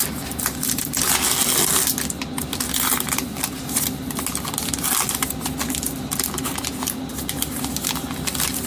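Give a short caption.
A Panini Prizm basketball foil pack crinkling and tearing open, with trading cards handled and slid about, over a steady low background hum.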